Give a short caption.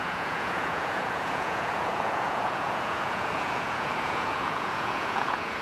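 Jet engines of a twin-engine Airbus airliner at taxi power, a steady rushing hum that holds even throughout.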